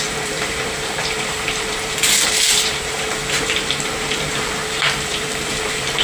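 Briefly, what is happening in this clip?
A cooking utensil knocking and scraping against a small saucepan as noodles are stirred.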